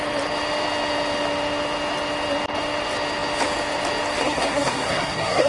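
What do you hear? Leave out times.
A car's low driving rumble heard from inside the cabin.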